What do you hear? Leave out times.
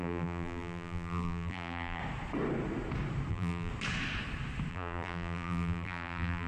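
Tennis balls shot at a hockey goalie, striking his pads, stick and the wooden gym floor.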